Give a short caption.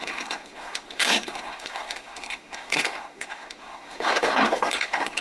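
Hands fitting parts on a motorcycle frame: scattered clicks, knocks and scraping, with a few sharp clacks.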